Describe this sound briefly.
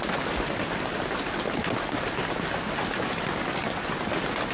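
Steady rain falling on a wet surface.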